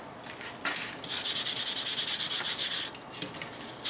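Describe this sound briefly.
Steel wire brush scrubbing forge scale off a glowing-hot iron bar on the anvil, in two bouts of rapid scratching strokes.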